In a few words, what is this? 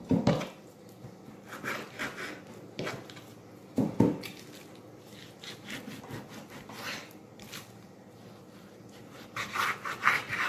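knife cutting meat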